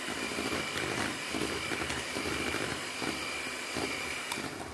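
Electric hand mixer running on low speed, its beaters mixing flour into cake batter: a steady motor hum with a high whine, fading near the end.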